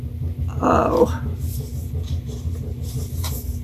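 A dog makes one short, rough vocal sound about half a second in, over a steady low hum.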